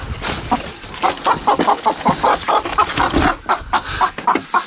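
Young hens clucking in many short, quick notes. A low rustle of a cardboard box being handled runs under the first few seconds.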